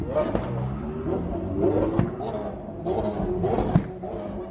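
Supercar engines in a street: one engine's pitch falls as a car drives past at the start, then engines rev up several times, with a few short sharp bursts near the middle.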